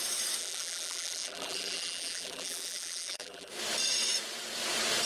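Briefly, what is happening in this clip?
Belt sander grinding the edges of a small 1/8-inch steel plate to remove bandsaw burrs.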